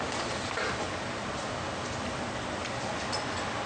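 Steady rushing hiss of kitchen ventilation or air handling, with a few faint clicks.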